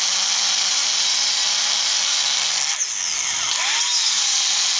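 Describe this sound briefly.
Makita angle grinder with a five-inch cutting disc slicing through square steel tubing: a steady cutting noise with the motor's whine sagging under load.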